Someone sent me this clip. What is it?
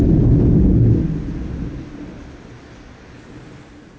Sound effects > Natural elements and explosions
Distant Thunder Denoised 01
A distant thunder strike that was recorded on a Blue Yeti Pro XLR in Stereo Mode, denoised using RX 11.